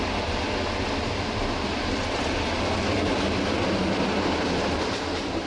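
Steady running noise of a moving passenger train heard from inside the carriage: wheels rolling on the rails with a low rumble. It fades out near the end.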